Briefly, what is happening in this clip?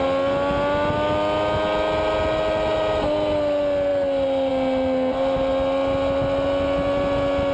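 Sportbike engine at racing speed on track, heard from onboard. Its pitch climbs and falls as the rider accelerates and brakes through corners.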